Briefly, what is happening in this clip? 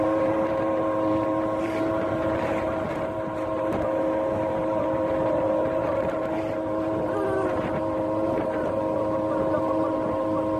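Engine of a moving vehicle droning at a steady cruising speed, holding a constant pitch, with wind rushing past.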